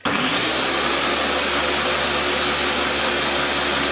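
Countertop blender switched on just after the start, running steadily at high speed with a high whine as it blends a cashew cheese mixture.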